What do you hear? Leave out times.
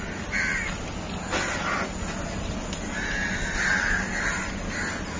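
Crow cawing several times.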